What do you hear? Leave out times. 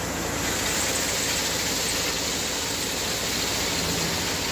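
Engine-driven wheat threshing machine running steadily while wheat stalks are fed into it, a dense loud machine noise with a low engine hum underneath.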